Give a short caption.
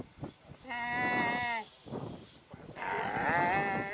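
A kneeling dromedary camel calling: five loud, drawn-out moaning calls that waver in pitch, with short pauses between them.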